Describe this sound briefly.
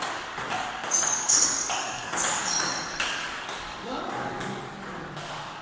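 Table tennis ball hit back and forth with bats and bouncing on the table in a practice rally, a steady run of quick, sharp clicks.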